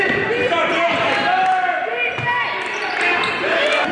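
A basketball dribbled on a hardwood gym floor during a game, with short high squeaks and voices of players and spectators, echoing in a large hall.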